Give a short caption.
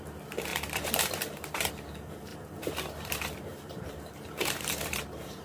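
Plastic snack sachet crinkling as fingers dig in and pick out chocolate snack pieces, heard as scattered short crackles and clicks.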